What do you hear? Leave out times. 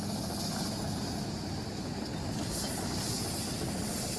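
Hitachi crawler excavator's diesel engine running steadily as the machine travels away on its tracks.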